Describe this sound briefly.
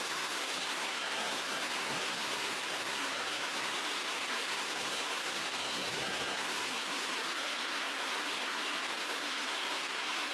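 A steady, even rushing noise with little bass and no separate sounds standing out.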